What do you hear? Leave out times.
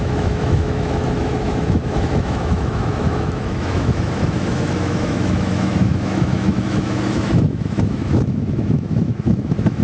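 Holden Gemini sedans driving close by in a convoy, their engines running and accelerating, pitch rising and falling through the gears over steady road noise.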